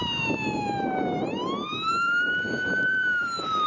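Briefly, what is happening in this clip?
Emergency vehicle sirens over road and engine noise.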